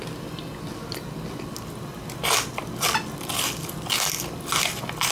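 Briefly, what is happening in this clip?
A person crunching and chewing raw green onion and crisp fried chicken close to the microphone.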